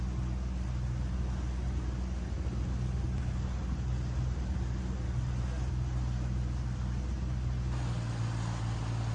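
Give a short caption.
Outboard motor of an inflatable coach boat (RIB) running steadily under way, a loud low hum mixed with wind and water noise.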